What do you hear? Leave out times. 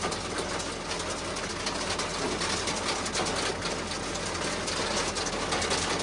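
Tractor engine running steadily under load while the towed feed-out wagon's conveyor rattles and clatters continuously, unloading chopped maize silage onto the pasture.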